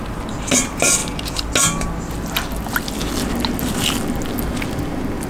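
Wet handling of raw mackerel pieces as they are moved from a metal colander into a glass bowl of flour water and pressed under. There are a few sharp splashes and clicks in the first two seconds, then softer wet squelching and small clicks.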